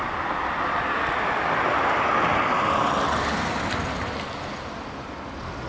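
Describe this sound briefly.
A road vehicle passing by.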